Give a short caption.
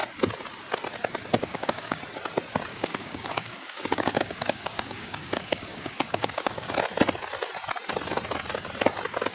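Steady rain falling, a dense run of small drops ticking on a tarp and rain poncho.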